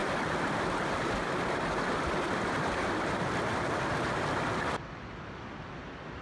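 Fast, shallow mountain river rushing over stones, a loud steady rushing. About four and a half seconds in it cuts off suddenly to a much quieter steady hiss.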